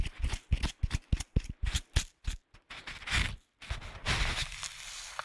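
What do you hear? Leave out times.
A rapid, irregular series of sharp bangs.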